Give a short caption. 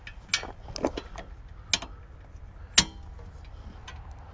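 Scattered sharp clicks and short metallic rattles of bolts and knobs being handled and fitted while the handle is mounted on a pressure washer frame, over a low steady background hum.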